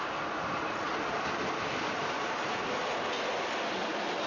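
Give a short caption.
A train running past on the rails: steady wheel-on-rail rolling noise with some clatter and a thin squeal.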